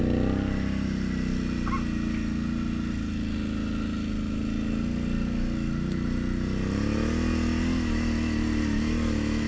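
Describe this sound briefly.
2016 Can-Am Renegade 850 ATV's V-twin engine, fitted with a Yoshimura exhaust, running under way and revving up and easing off with the throttle.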